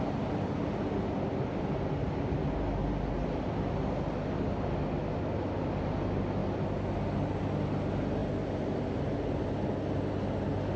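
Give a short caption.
Calcium carbonate ball mill plant machinery running: a loud, steady, unbroken drone with a low hum underneath.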